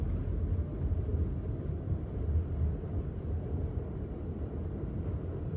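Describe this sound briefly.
New York City subway car running, heard from inside: a steady rumble of wheels on the track.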